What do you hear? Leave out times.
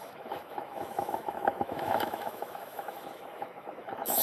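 Shallow river water rippling and gurgling over stones close to the microphone, a steady flowing sound.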